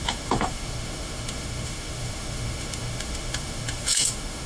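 Light metal clicks from handling a small chromed fishing-reel stand, side plate and screwdriver, with a sharper double click about four seconds in.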